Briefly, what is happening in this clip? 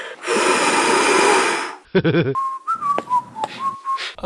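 A person whistling a wandering, carefree tune, over frequent light clicks.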